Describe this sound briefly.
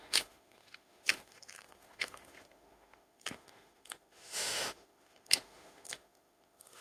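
Close-up eating sounds of a person chewing and biting into chicken curry and rice eaten by hand. Irregular wet clicks and crunches run throughout.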